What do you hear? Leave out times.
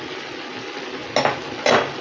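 Chicken pieces sizzling in a stainless steel pot while a utensil stirs them, scraping and clinking against the metal many times.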